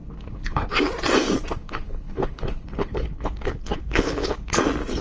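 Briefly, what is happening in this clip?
Close-up eating of whole octopus in chili-oil sauce.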